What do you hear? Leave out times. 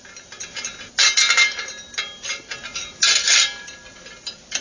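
Ratchet clicking in short bursts as the flex plate bolts on a DT-466E crankshaft are run down.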